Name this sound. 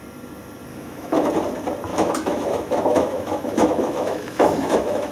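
washing machine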